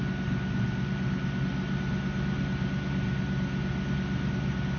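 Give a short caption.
Twin-turbo Saleen Mustang V8 running steadily at an even, unchanging speed, a low drone with no revving.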